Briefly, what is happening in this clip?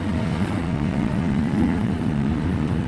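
An engine running steadily, a constant low drone, over a steady rushing noise.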